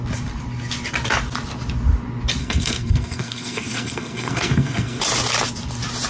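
Plastic packaging and coin holders being handled: irregular sharp clicks and light crinkling.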